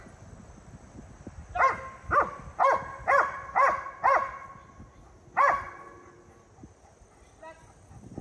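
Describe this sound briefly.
Dog barking in short, sharp barks.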